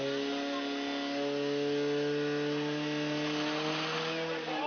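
The petrol engine of a portable fire pump runs steadily at high revs, pumping water through the attack hoses. About four and a half seconds in, its pitch sags slightly, and people shout over it near the end.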